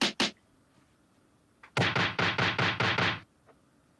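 A snare drum sample triggered repeatedly in the Koala sampler app, about five hits a second: three hits at the start, a gap of over a second, then a run of about eight more. The snare is sounding pitched down, a fault later traced to a pitch setting in the app.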